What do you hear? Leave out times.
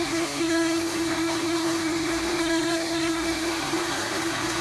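Bee vacuum, a vacuum motor head mounted on a wooden collection box, switching on and quickly reaching a steady whining hum as its hose is used to suck bees off the comb.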